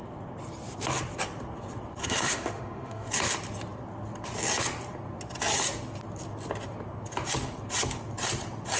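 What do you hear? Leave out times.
Kitchen knife chopping ginger on a cutting board.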